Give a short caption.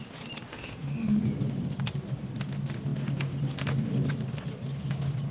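Leaves and thin twigs being snapped and stripped off a sapling by hand, a scatter of sharp snaps with leafy rustling between.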